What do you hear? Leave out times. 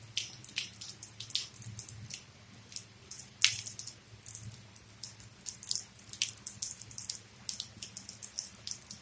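Rainwater dripping close to the microphone: irregular sharp drops, some louder than others, over a faint low hum.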